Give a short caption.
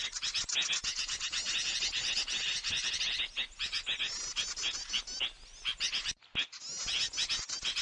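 Bird-lure recording of small birds.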